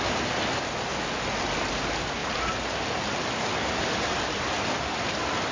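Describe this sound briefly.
Heavy rain pouring down steadily, a loud, even hiss with no letting up.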